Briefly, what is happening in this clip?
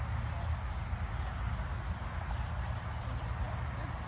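Crickets chirping at an even pace, a short high chirp repeating throughout, over a steady low wind rumble on the microphone.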